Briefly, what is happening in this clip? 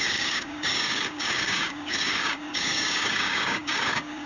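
A hand-held turning chisel cutting into pine spinning on a wood lathe, a rough scraping of steel on wood over the hum of the lathe. The cut keeps breaking off for a moment, many times, as the tool is lifted and moved along the work.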